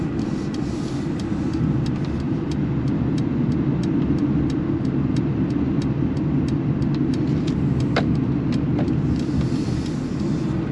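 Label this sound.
car road noise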